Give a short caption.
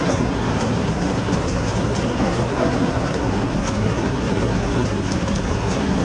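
Race car engine running hard at speed around a dirt oval, with heavy wind and track noise on the in-car camera microphone.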